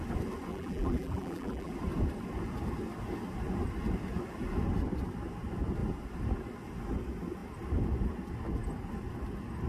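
A car driving along a road, heard from inside the cabin: a steady rumble of tyre and wind noise, growing heavier near the end.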